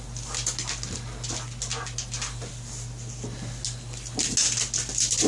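Dogs playing on a hard wooden floor: their claws click and scrabble, with a brief whine near the end.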